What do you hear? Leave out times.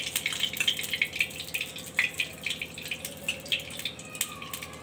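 Oil crackling and sizzling as it is spooned, a little at a time, into the cavities of a hot appe pan, with light clicks of the spoon on the pan.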